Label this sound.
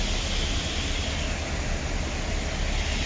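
bus engine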